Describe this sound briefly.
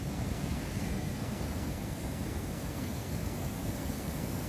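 Large ocean surf breaking and rushing beside a pier, heard as a steady roar mixed with wind buffeting the microphone.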